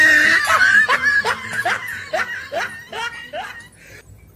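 A person laughing: a loud first burst, then a run of short 'ha' bursts about three a second that fade and cut off about four seconds in.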